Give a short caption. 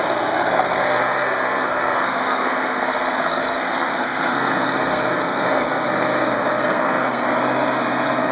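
Cross-roll pipe straightening machine running with a steady, loud mechanical drone from its drive and hydraulics.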